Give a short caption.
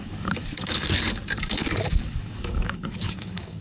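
A hooked fish splashing at the surface beside the boat.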